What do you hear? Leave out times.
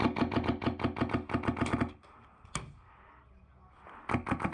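Airsoft gun firing on full auto in three long bursts.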